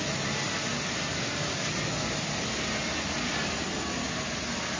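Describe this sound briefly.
Electric car polisher running steadily, a continuous motor whir and hiss.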